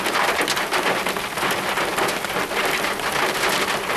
North Coogee WA, Australia - Electrical Storm Just Off The Coast
There was a series of electrical storms just off the coast tonight, looming over garden island, and south to Kwinana. I jumped in the car and headed down to the water to catch some better views of the storm, and I waited for it to get close enough to hear. The rain on the roof is the very edge of the storm and the ocean was just flashing from about 5 strikes a minute, 180 degrees around me. Recorded from inside my car, with the window down. The wind noise is the sound of the wind whipping through the door frame. I was getting pretty wet with the window down, but it provided the best sound. Thanks to Zak for the company while recording this, Recorded on a Zoom H2N, Zoom windshield, with ATH-M40x headphones.
12 November 2017